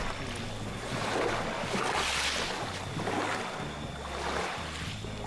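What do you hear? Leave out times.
Sea waves washing onto a beach, the surf swelling and fading several times.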